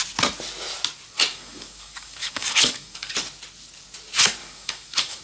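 Paper tarot cards being handled and laid down on a table one after another, a series of short sharp card flicks and slaps a second or so apart.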